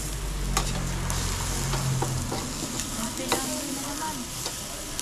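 Pork chops sizzling on a charcoal grill, with a few sharp clicks of metal tongs against the wire grate as the chops are turned. A low hum sounds under the sizzle for the first couple of seconds.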